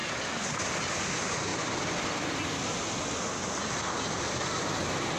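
Small sea waves breaking and washing up a pebble beach: a steady hiss of surf that swells twice as waves come in.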